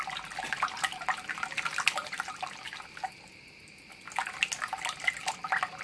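Thin pancake batter being stirred in a large bowl, with small liquid splashes and drips and a short pause about two and a half seconds in.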